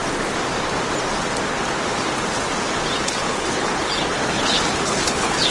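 Steady outdoor ambience with an even hiss and no clear single source, joined in the second half by a few faint, short, high chirps.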